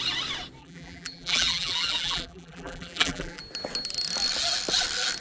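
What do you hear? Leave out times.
Shimano Katana 3000 spinning reel being cranked while playing a hooked channel catfish, its gears whirring steadily.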